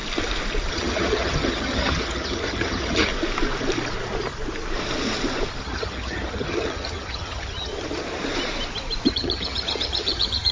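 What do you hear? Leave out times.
African elephants wading and splashing in a waterhole, water sloshing and dripping.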